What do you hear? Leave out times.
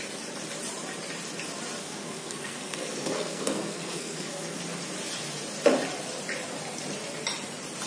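Tilapia frying in hot oil in a pan, a steady sizzle, with a metal spoon clinking against a bowl and the pan now and then.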